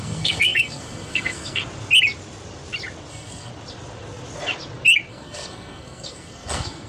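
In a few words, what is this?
bulbul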